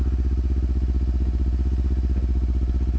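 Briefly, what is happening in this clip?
Sport motorcycle engine running with a steady, even note and a fine regular pulse.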